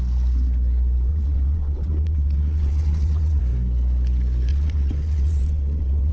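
Steady low drone of a fishing boat's engine, heard from the deck.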